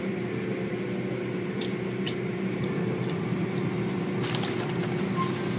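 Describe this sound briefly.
Automatic car wash heard from inside the car: water spraying and cloth wash strips slapping and flapping against the body under a steady machine hum.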